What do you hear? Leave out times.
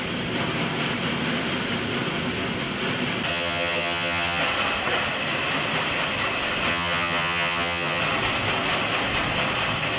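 Almond hulling and sorting machinery running steadily, with a dense clatter of almonds moving through the machine and along the conveyor.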